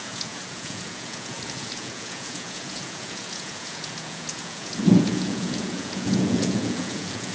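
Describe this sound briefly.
Steady heavy rain falling, with many fine drop ticks, and thunder rumbling several times.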